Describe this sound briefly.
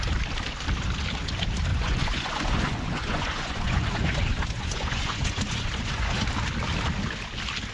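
Wind buffeting the microphone, with water splashing and sloshing as a wet gillnet full of vendace is hauled over the side of a metal boat.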